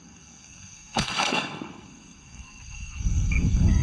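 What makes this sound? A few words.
shotgun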